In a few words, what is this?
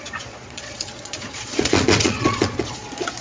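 pigeon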